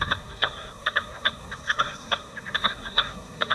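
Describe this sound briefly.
Red-legged partridge calling.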